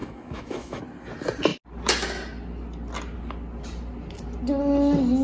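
Plastic clicks and knocks from a hand-cranked play-dough extruder toy being turned and handled. From about four seconds in, a child hums a few wavering notes.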